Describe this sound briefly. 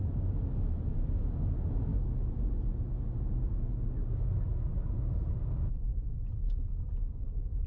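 Road and tyre noise inside a moving car.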